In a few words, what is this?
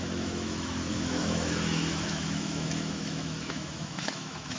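vehicle engine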